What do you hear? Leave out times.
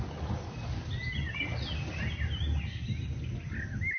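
Seaside nature ambience: a rushing wash of wind and small waves.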